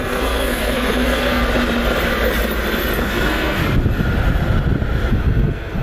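Electric-hauled InterCity passenger train running past on curved track: steady wheel and rail noise that drops off about five and a half seconds in as the train moves away.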